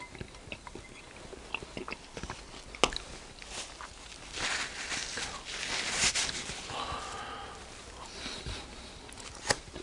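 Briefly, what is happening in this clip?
Close-miked sounds of a man eating tortellini and sausage soup: slurps from the spoon, chewing, and wet mouth clicks and smacks.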